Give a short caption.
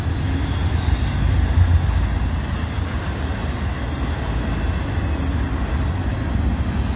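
Double-stack intermodal freight cars rolling past: a steady, loud low rumble of steel wheels on rail, with a faint high-pitched wheel squeal coming and going.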